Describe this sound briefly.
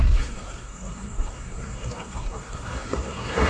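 River water sloshing and splashing, in two spells.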